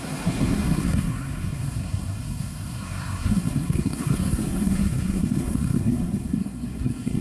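Low, uneven rumble of wind buffeting the microphone, growing louder and gustier about three and a half seconds in, over a faint distant engine drone.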